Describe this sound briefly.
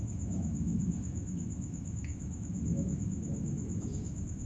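A young tabby cat eating dry food from a plastic lid, with a few faint crunching clicks as it chews, over a steady high pulsing trill.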